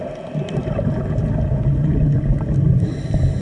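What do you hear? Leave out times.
Muffled underwater noise through an action camera's waterproof housing: a steady low rumble with water gurgling and sloshing.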